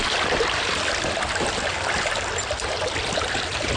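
Stream water flowing and trickling steadily, with a couple of faint clicks in the middle.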